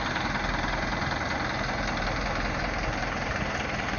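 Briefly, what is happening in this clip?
Diesel dump truck engines idling steadily.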